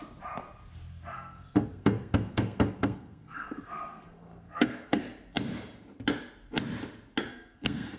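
Hammer blows on a Volkswagen Kombi's sheet-metal body as a collision dent is beaten out, in two quick runs of sharp metallic strikes, about three a second. A dog barks a few times between the runs.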